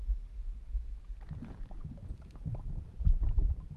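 Low wind buffeting on the microphone, then from about a second and a half in a run of irregular knocks, clicks and scraping rustles.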